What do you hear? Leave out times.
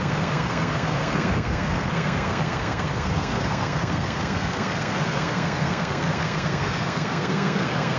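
Floodwater rushing steadily over and off the edge of a road, a loud continuous rush of shallow running water.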